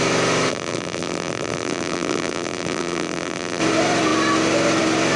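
A steady motor hum that keeps one unchanging pitch throughout.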